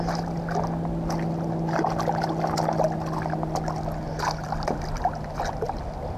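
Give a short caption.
A hooked smallmouth bass splashing at the surface beside a kayak as it is reeled in and brought to hand, with scattered short splashes and clicks.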